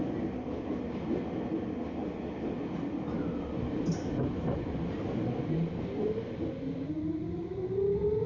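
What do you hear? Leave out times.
Tokyo Metro 17000 series train's Hitachi SiC-VVVF inverter and 8-pole traction motors accelerating from a stop, heard inside the car.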